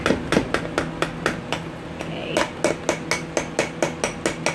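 Quick, even taps of a stick blender's head knocking against the ceramic slow-cooker crock as it is stirred through thick hot-process soap, about four or five a second with a short break near the middle. A low steady hum runs underneath.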